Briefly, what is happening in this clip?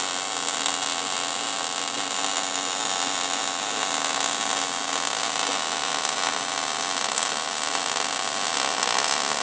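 Lincoln Power MIG welder laying a bead on a steel motor mount against the Jeep's frame.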